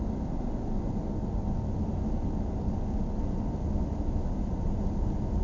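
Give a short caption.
A car driving at low speed: a steady rumble of engine and tyres on the road, heard from inside the car.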